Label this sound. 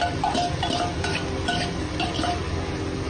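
cooking utensils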